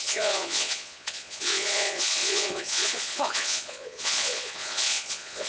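Young men's voices calling out in short, drawn-out calls, with scattered clicks and rattles between them.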